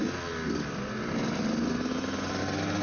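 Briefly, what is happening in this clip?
Two-stroke moped engine revving while riding. Its pitch climbs and drops again and again.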